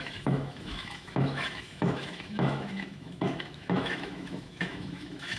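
A spoon knocking and clinking against the inside of a glass bowl while slime is being stirred: a run of sharp knocks, about two a second, each with a brief ring.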